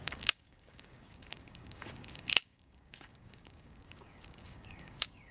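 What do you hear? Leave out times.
Campfire of dry grass and sticks burning, crackling steadily with a few sharp, loud pops.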